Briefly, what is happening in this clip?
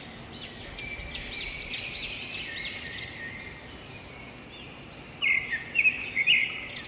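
Birds chirping in three short bouts of quick, high notes over a steady high drone of insects.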